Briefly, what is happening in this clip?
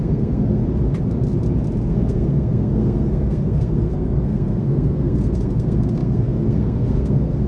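Steady cabin noise of a Boeing 787-9 in flight, heard from a window seat beside its General Electric GEnx engine: a constant low roar of engine and airflow, with no change in pitch or level.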